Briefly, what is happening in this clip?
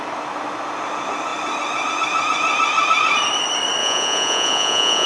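Class 450 Desiro electric multiple unit running past under power.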